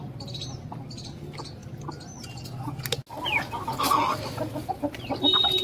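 A flock of chickens, hens and roosters, clucking while they feed. The clucking is faint at first, drops out for a moment about two and a half seconds in, then comes back louder and busier.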